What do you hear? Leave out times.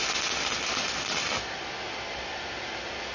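Stick-welding arc from a 3 mm TMU-21U electrode at 120 A on a vertical joint, powered by a Wert inverter welder with a choke.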